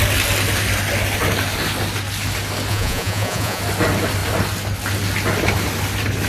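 Steady outdoor hiss with a few faint clicks and no voices.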